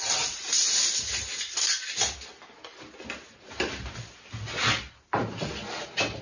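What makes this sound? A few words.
board handling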